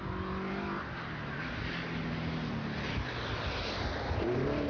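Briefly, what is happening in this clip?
Rally cars at full throttle on a special stage, engines revving hard with the pitch climbing and dropping at each gear change as they pass.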